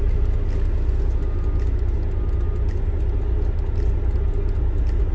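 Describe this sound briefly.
Truck engine running with a steady low rumble, heard from inside the cab. A few light clicks sound over it.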